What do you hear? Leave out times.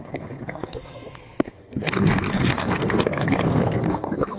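Underwater sound picked up by a camera in a waterproof housing.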